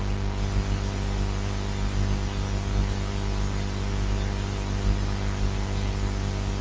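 Steady low electrical hum with a faint even hiss underneath, the mains hum and noise floor of a recording setup.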